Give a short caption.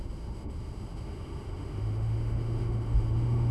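Car engine and road rumble heard from inside a moving car through a dashcam microphone.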